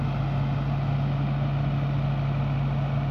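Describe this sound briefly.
Tractor-driven rice thresher running steadily while it threshes, a constant mechanical drone with a strong low hum. The tractor engine and the thresher's drum and blower run together as it blows out rice straw.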